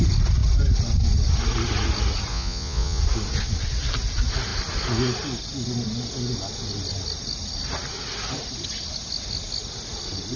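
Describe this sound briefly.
A steady, high-pitched chorus of insects.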